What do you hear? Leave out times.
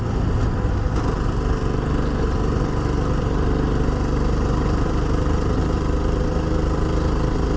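Yezdi Scrambler's single-cylinder engine running under way on the open road.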